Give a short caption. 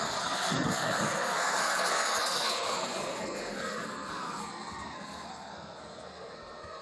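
Model jet's turbine engine on takeoff and climb-out.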